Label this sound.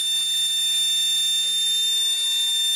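power tool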